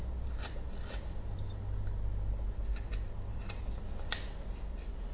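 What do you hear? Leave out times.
A small carving knife cutting chips from a basswood block: many short, irregular slicing strokes, each a crisp high scrape or snick.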